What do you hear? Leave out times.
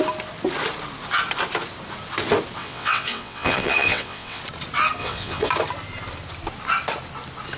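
Split wood and charcoal clattering and knocking into a small metal bucket stove.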